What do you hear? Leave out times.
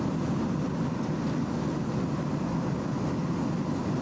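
Steady cabin drone inside an airborne Airbus A321-211: an even rush of engine and airflow noise, heaviest in the low range, with faint steady hums running through it and a few faint ticks.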